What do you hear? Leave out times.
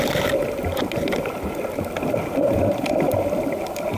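Muffled underwater wash of moving seawater heard by a submerged camera, a steady low gurgling rush.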